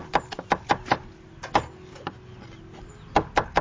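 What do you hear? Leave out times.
Cleaver chopping shallots on a wooden cutting board.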